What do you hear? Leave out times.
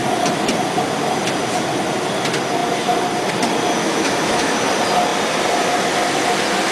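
Steady running noise of a PS foam profile extrusion line: an even machine hiss with a faint steady whine.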